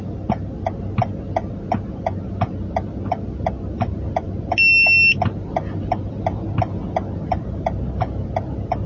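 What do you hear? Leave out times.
A car's turn-signal or hazard-light relay ticking steadily inside the cabin while the engine idles with a low hum.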